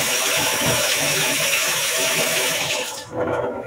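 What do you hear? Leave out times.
Kitchen tap running steadily, rinsing the stand mixer's whisk.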